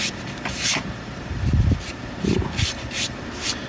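Brief scratchy rustles of paper and drawing tools (pencil and paper tortillon) being handled and rubbed on paper, with a sharp tap about a second in.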